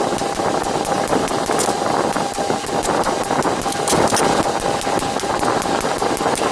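Light, rapid hammer taps on a hand punch, about five a second, dotting a line into thin mild steel sheet resting on an anvil. Each tap is a short metallic tick as the punch outlines the square to be cut out of the hinge leaf.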